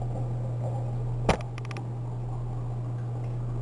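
Steady low hum, with one sharp click about one and a half seconds in and a few lighter clicks just after, from lab equipment being handled as the deionized water is picked up.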